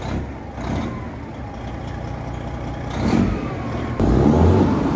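Truck diesel engine running on a freshly swapped ECM. The throttle is tapped in several short revs over the idle, and the longest and loudest rev comes near the end.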